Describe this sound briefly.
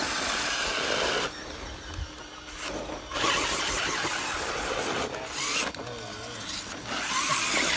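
RC rock crawler's electric motor and gear drive whining in repeated bursts of throttle while it climbs steep rock.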